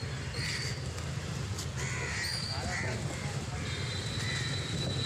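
Crows cawing repeatedly, a string of short harsh caws, over a steady low rumble.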